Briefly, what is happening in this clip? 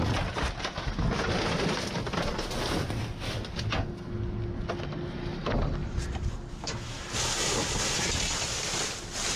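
Rummaging through dumpster trash: paper, cardboard and plastic bags rustling and scraping.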